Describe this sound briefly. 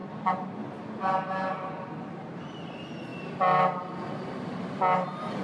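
Truck horns tooting as trucks drive past: one long held tone.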